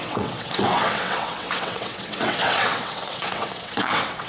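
Steel spoon stirring thick, sticky rice kesari in a nonstick pan: faint, irregular soft scrapes roughly once a second, the loudest about four seconds in.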